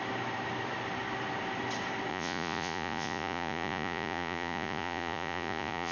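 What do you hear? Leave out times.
Nardini 20 by 120 engine lathe running steadily, its gears giving a constant whine over a hum.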